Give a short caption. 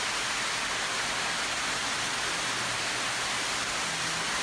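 Heavy tropical rain pouring down in a dense, steady hiss.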